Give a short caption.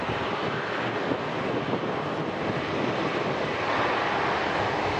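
Jet airliner's engines running as the aircraft passes.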